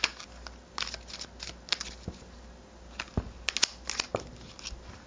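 Tarot cards being handled and drawn from the deck: an irregular run of papery snaps, clicks and rustles.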